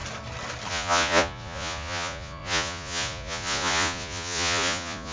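Thin clear plastic bag rustling and crinkling in irregular surges as it is handled and worked off a loudspeaker cabinet.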